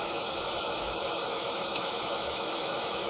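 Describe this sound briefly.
Sleepbox SWNH2 portable white noise machine playing steady white noise through its small speaker.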